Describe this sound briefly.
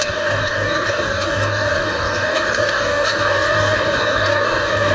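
Wind of an EF-3 tornado rushing over an in-situ tornado probe's microphone: a dense, steady rumble with constant rattling, cracking and debris and rain strikes.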